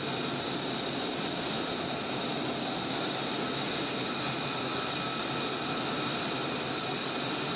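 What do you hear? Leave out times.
The Pratt & Whitney F135 engine of a U.S. Marine F-35B running at idle during a hot reload: a steady high-pitched whine with several fixed tones over a constant rush of jet noise. The lower rush shifts abruptly a few times.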